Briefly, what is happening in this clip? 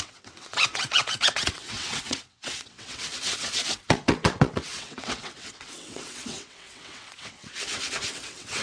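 Gloved hands rubbing and patting down clothing in a body search.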